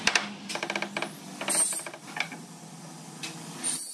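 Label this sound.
clicks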